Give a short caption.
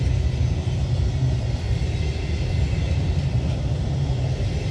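A push-pull regional train of Medie Distanze coaches, pushed by an E464 electric locomotive, pulls out and rolls past close by with a heavy, steady rumble of wheels on rail.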